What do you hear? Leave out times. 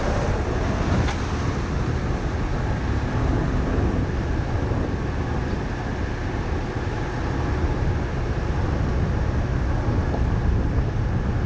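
Vehicle driving steadily along a gravel forest road: a constant low rumble of tyres on loose gravel and road noise, with wind noise on the microphone.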